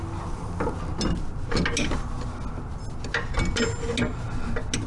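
Irregular metallic clicks and clinks from a lawn tractor's PTO electric clutch being turned by hand against the engine shaft, as its lower piece is spun to line its notch up with the anti-rotation bracket.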